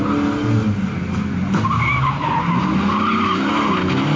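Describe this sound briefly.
BMW E36 320i rally car's straight-six engine driven hard, the revs rising and falling over and over as it takes a stage, with tyres squealing through the corners.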